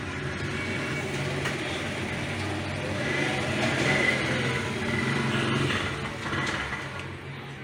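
Steady low mechanical hum, like an idling engine, under a faint background street noise.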